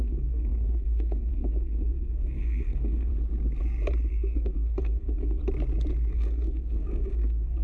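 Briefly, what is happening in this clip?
Mountain bike riding a sandy dirt trail, with heavy wind rumble on the camera mic, knobby tyres on loose dirt and scattered clicks and rattles from the bike over bumps.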